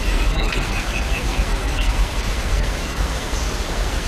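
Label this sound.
bird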